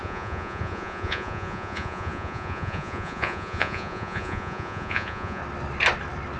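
About seven small, irregularly spaced clicks, the loudest about six seconds in, over a steady low hum with a faint steady high tone.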